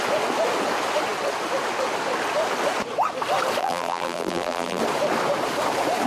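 Heavy splashing and churning of shallow stream water as people wade and lunge through it, over the steady rush of the flowing stream.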